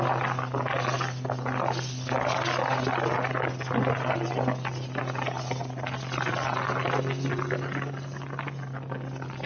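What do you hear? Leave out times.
Jet ski running at speed across open sea: a steady, muffled low engine drone under irregular slapping and spray of water against the hull.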